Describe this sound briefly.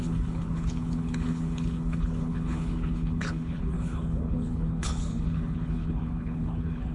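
Golf clubs striking balls on a driving range.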